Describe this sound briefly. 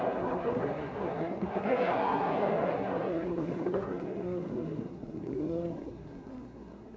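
Stock-car engines whose pitch rises and falls as they pass, mixed with the noise of a shouting crowd.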